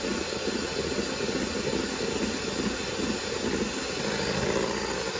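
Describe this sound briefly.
Electric hand mixer running steadily, its two wire beaters whipping cream in a stainless steel bowl.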